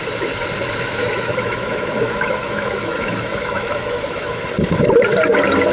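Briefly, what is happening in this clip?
Scuba regulator breathing heard underwater.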